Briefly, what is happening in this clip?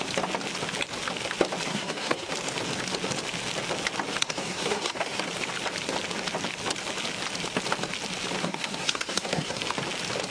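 Heavy rain mixed with hail.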